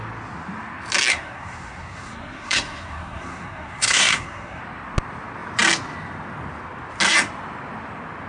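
Masking tape being laid along a car's plastic wheel-arch trim: six short crackling rips of tape, roughly every second and a half, with a single sharp click just before the middle.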